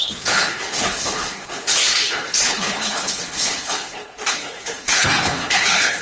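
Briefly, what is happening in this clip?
A dog barking and whimpering, with irregular sharp noisy sounds throughout.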